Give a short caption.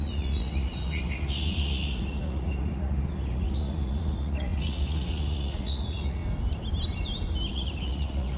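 Outdoor nature ambience: several birds chirping and singing, some in quick repeated trills, over a steady low rumble.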